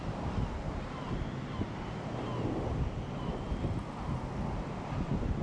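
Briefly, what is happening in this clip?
Wind buffeting the microphone over the steady wash of sea waves.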